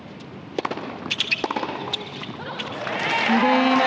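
Tennis ball struck on a serve and a few sharp racquet hits and bounces in a short rally, then crowd applause and cheering swelling up about three seconds in as the match-winning point ends.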